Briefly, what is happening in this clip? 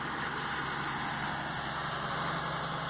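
Komatsu PC200 hydraulic excavator's diesel engine running steadily at an even, unchanging level.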